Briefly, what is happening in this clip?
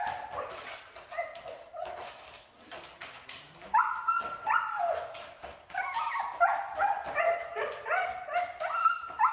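Siberian husky shut in a wire crate, howling and whining in long bouts of wavering, up-and-down yowls with short breaks between them, protesting confinement in the crate. Short clicks and rattles run under the calls.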